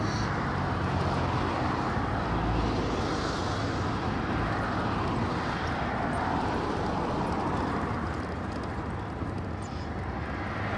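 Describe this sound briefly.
Steady road traffic on a busy highway, heard close from the roadside shoulder: cars pass one after another and the tyre and engine noise swells and fades.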